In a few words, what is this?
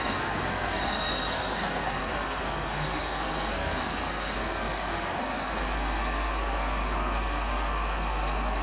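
train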